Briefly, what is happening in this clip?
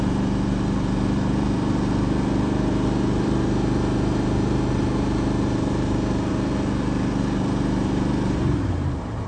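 A Backdraft RT3 roadster's 427R V8 running under way, with a steady, deep engine note.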